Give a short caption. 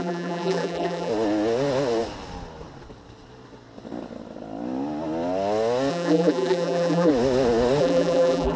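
Enduro dirt bike engine, heard on board, revving up through the gears and backing off again and again for the corners of a dirt trail.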